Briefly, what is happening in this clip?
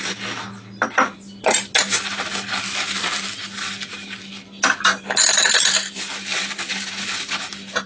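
Dishes being washed by hand in a sink: glass bowls, a metal slotted spoon and a plastic colander clink and clatter against each other as a soapy sponge scrubs them.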